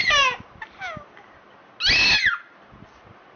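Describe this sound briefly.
A baby squealing.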